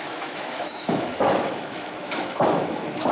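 Bowling alley din: balls rumbling down the wooden lanes and pins clattering, with several sharp crashes in the second half. It gets louder toward the end. A short high squeak sounds about half a second in.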